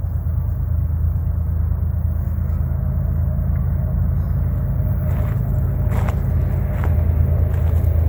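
Steady low rumble of distant engines, growing slightly louder near the end.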